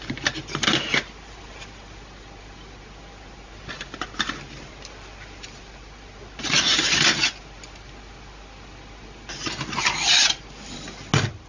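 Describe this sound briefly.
Handling noise of a camping cook set being unpacked: metal cups and parts knocking and clinking on a wooden table among irregular sharp clicks, with short bursts of rustling from the mesh stuff sack.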